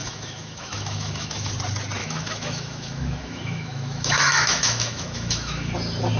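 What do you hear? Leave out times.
Pigeons' wings flapping as birds take off and land among a feeding flock.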